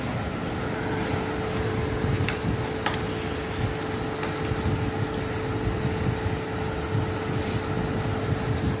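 Steady low rumble with a constant mid-pitched hum of running machinery, and a few light clicks of cutlery on plates.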